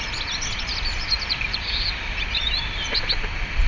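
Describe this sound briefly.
European robin singing quietly.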